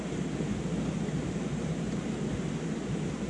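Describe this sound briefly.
Steady rushing of river rapids, an even, unbroken noise of fast water.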